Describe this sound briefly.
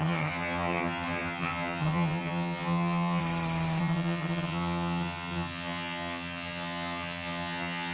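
Holzfforma G660 chainsaw, a Chinese clone of the Stihl 066, running new out of the box on its factory carburettor settings. It cuts through a log at full throttle, its engine pitch dipping under load and recovering again and again.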